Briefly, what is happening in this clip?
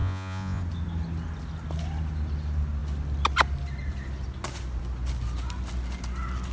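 Foals stepping across leaf litter and twigs in a paddock.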